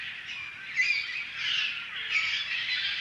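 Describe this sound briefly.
Birds chirping and calling in a dense chorus.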